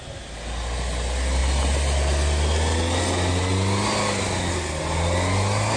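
A 4x4 vehicle's engine revs up about half a second in and keeps running hard, its pitch rising and falling, as it works through deep snow during a stuck-vehicle recovery.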